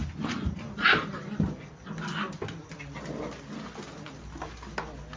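Seven-week-old whippet puppies playing in a cardboard box: scuffling and scratching of paws on the cardboard, with short puppy yelps or whines about a second and two seconds in.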